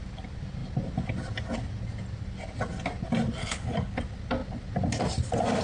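Gloved hands handling and pressing together the plastic housing and front bezel of a Mercedes W164 instrument cluster: faint scattered clicks and rubs of plastic, which become busier and louder near the end.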